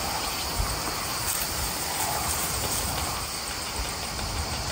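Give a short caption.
Water sloshing and lapping softly in a plastic washtub as a Kangal dog stands in it and shifts its paws.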